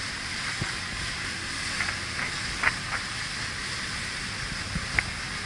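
Steady wind and sea noise with no horn sounding, broken by a few faint clicks, the clearest about three seconds in and again near the end.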